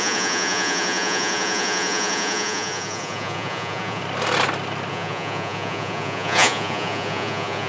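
Hino V8 diesel truck engine running steadily at idle, its low hum growing stronger about two and a half seconds in. Two brief sharp noises sound over it in the second half.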